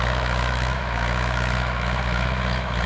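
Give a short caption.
Ford farm tractor's diesel engine running steadily under load as it pulls a plough through the soil.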